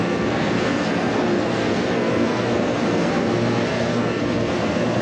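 Electric cog railway train of the Montreux–Rochers-de-Naye line running at a steady speed: an even rumble with a steady low hum.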